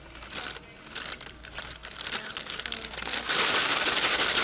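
Paper fry bag crinkling as it is handled and folded. About three and a half seconds in, the bag is shaken hard and fast, and the fries and seasoning inside rattle against the paper in a dense rustle.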